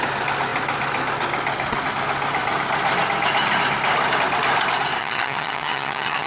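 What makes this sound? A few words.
boat engine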